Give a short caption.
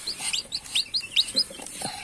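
Newly hatched chick peeping.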